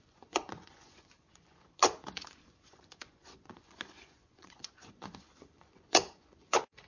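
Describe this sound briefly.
Hands squeezing and pulling thick white slime, making sticky clicks and pops.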